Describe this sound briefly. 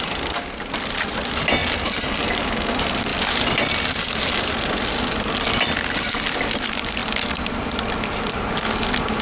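Ice lolly packing machine running, wrapping lollies in film.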